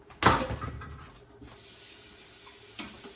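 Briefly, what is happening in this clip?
A sharp clunk as a stainless steel pot is handled.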